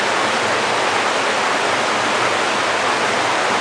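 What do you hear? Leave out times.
Glacial meltwater running in a steady, even rush.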